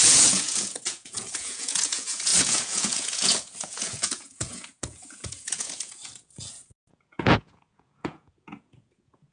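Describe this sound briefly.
A cardboard shipping box being opened by hand: packing tape tearing, and brown kraft packing paper crumpled and pulled aside, with scattered clicks and two short thumps.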